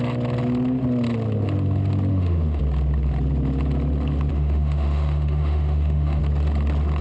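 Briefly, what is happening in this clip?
Dirt-track race car engine heard on board, running loud and hard under throttle.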